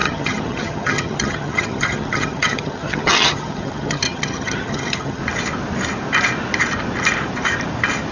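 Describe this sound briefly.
Small metal ticks and clicks as the cone nut and lock nut are threaded by hand onto a bicycle hub axle.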